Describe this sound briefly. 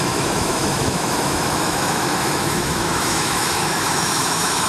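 Airbus A320 jet engines at taxi power as the airliner rolls slowly past: a steady high whine over a broad rush.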